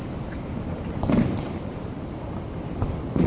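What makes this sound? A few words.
fireworks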